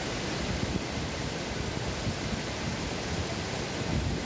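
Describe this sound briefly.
Small waterfall pouring through a stone weir into a pool: a steady, even rush of falling water.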